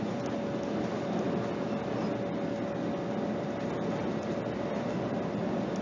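Scania K270 city bus cruising at motorway speed: steady engine and road noise heard from inside at the windscreen, with a constant whine held throughout and a few faint ticks of rattle.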